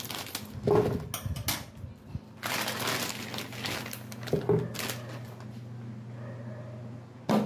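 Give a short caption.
Clear plastic bag crinkling and rustling as a white plastic radiator coolant reservoir tank is unwrapped and handled.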